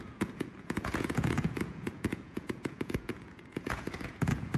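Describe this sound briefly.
Aerial fireworks going off in a rapid, dense string of bangs and crackles.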